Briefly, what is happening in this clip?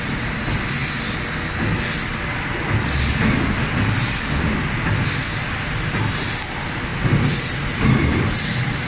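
Moving bolster of a large straight-side mechanical press travelling on its floor rails.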